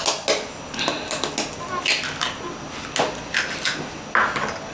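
Eggshell cracked with a table knife: three sharp taps a quarter second apart, then scattered small clicks and knocks as the shell is broken open over a china plate.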